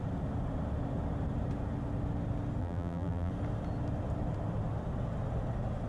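Norfolk Southern freight train approaching, a steady low rumble of its diesel locomotives, with a faint steady hum that fades out about four and a half seconds in.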